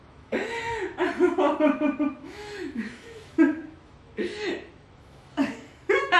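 A woman laughing in a series of short bursts, catching her breath between them, while straining through a floor exercise.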